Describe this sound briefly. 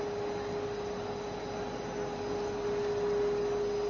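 Five-layer cast stretch film line running in production: a steady mechanical drone carrying one constant hum tone, with fainter high-pitched tones above it.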